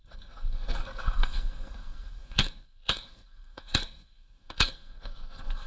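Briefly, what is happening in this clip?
Tanfoglio Stock II 9×19 mm pistol firing five single shots.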